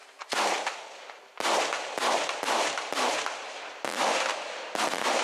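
Daytime fireworks salute: aerial shells bursting in the sky, about a dozen sharp bangs, each trailing off in a rolling echo. The bangs come faster from about one and a half seconds in.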